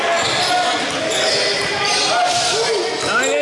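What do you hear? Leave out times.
Basketball dribbled and bouncing on a hardwood gym floor during a game, amid players and onlookers calling out.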